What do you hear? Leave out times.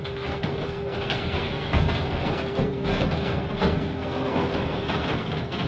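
E-Z Crusher car crusher pressing down on an old round hay baler.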